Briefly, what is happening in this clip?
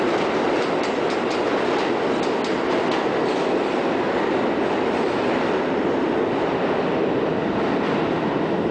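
New York City subway train of R142A/R142 cars running along a curved track: a loud, steady rumble with wheels clattering over the rail joints throughout.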